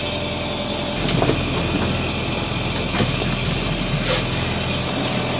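Strong wind buffeting a sailboat's cockpit enclosure over a steady low hum, with a few sharp knocks and rattles scattered through.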